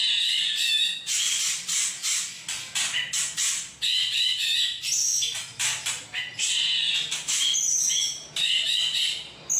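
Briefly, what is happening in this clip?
Harsh, chattering 'kretekan' calls of a white-rumped shama and a greater green leafbird: loud bursts of rapid clicks and high chirps, repeated with short gaps. These are agitated calls that bird keepers play to provoke a caged bird into answering.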